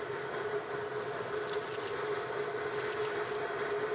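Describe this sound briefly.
Narrow-gauge steam locomotive approaching with its train, its wheels giving a steady squeal on the rails over the noise of the running train, with scattered light clicks.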